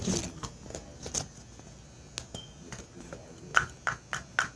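Hands unfolding and handling the folded paper leaflet that comes with a Yowie surprise toy, crinkling in scattered sharp crackles that come thicker near the end.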